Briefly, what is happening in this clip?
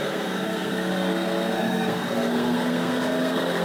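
Aquarium equipment humming, heard through the water: a steady hum of several tones that drift slightly in pitch, over a faint hiss.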